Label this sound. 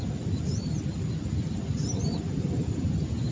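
bird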